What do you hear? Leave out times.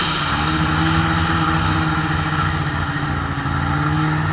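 Snowmobile engine running under way.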